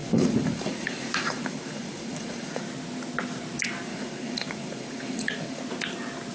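A baby eating soft food off a plastic spoon: scattered wet mouth smacks and sharp little clicks, the loudest about half a second in.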